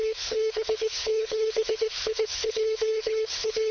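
Morse code received over a 2-metre FM radio through an RTL-SDR receiver: a single steady beep keyed on and off in dots and dashes, over receiver hiss. It is typical of a repeater's Morse identification.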